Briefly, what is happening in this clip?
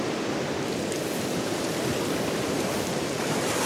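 Sea surf.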